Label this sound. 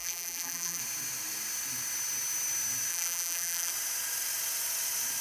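power drill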